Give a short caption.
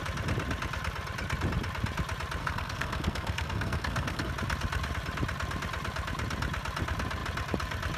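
HINOTA HG Gold 155 DI walking tractor's single-cylinder diesel engine running steadily under load as it pulls a disc plough through dry soil, with a rapid even beat of firing strokes.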